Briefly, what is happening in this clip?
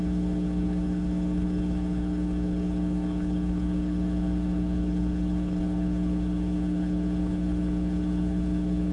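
A steady electrical hum made of a few constant tones, unchanging throughout, with faint occasional ticks.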